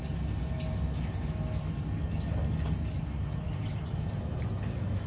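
A steady low hum with a few evenly spaced pitches, like a small motor or household appliance running.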